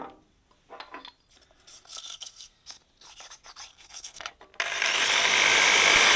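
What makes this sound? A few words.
sandpaper hone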